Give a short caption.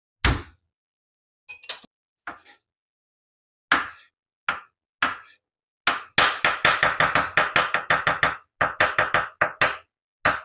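Kitchen knife chopping garlic and onion on a bamboo cutting board: a few single knocks.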